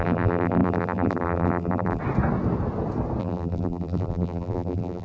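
A low, dense noise without any tune or voice, fading away slowly over several seconds.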